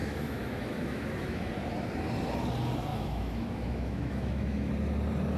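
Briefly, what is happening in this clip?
City bus moving slowly past close by, its diesel engine running with a steady low rumble under general street traffic noise.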